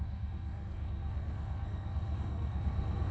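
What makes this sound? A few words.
freight train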